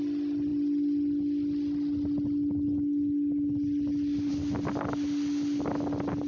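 Crystal singing bowl sounding one steady, sustained low tone, with wind buffeting the microphone and gusting harder about four and a half and five and a half seconds in.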